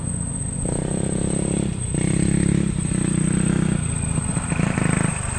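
A small engine running, its note shifting up and down in steps every second or so and dropping back near the end.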